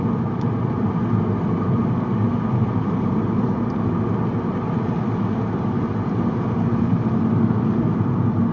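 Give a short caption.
Steady road and engine rumble inside a moving car's cabin.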